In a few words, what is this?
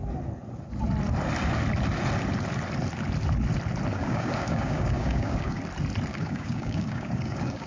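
geyser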